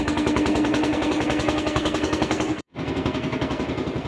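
Engine of a wooden motor boat running steadily under way, loud, with a rapid, even knocking beat over a steady hum. The sound breaks off for an instant a little under three seconds in and resumes with a slightly different tone.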